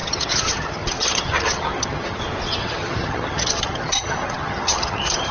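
Soft rustling of baking paper and light taps as filled dough rolls are set into an aluminium pan, with one sharp clink about four seconds in.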